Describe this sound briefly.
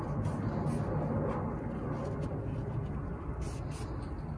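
Steady low background rumble, with a few faint light clicks scattered through it.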